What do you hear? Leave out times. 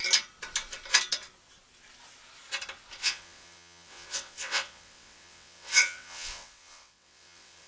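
Irregular metallic clicks and taps of a hand tool working a worm-drive hose clamp tight around the exhaust pipe joint.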